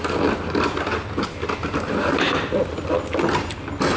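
Cardboard box and the packaging inside it rustling, scraping and knocking as they are handled and the contents are pulled out, with a louder clunk about four seconds in.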